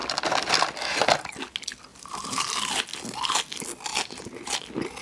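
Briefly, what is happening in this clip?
Close-miked biting and chewing of a Subway tuna sandwich with cucumber and green pepper on toasted cheese bread.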